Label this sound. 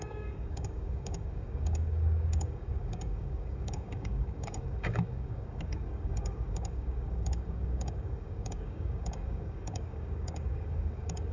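computer mouse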